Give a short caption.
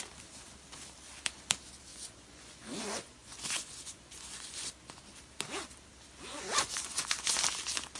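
Zipper on a velour pillow cover being pulled in a series of short strokes, with handling of the cover between them.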